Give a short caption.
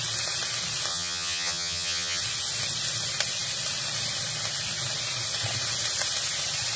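Squid and green chilies sizzling steadily in a hot pan, with a few faint clicks along the way.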